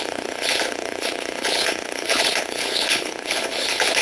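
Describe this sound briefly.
Small electric motor and plastic gearbox of a Lego Technic walking robot dog whirring while its gears clatter and its plastic feet tap rapidly on a wooden table. The clattering eases off and picks up again several times.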